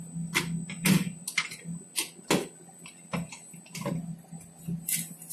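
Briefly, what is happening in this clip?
Scattered metallic clicks and taps of a screwdriver and screw against a monitor's sheet-metal chassis as a screw is tried in a board's mounting hole.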